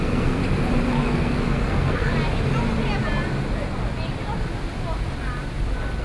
Station hall entrances, Traffic Noise, Sony PCM D50 + Soundman OKM II
Taipei City, Taiwan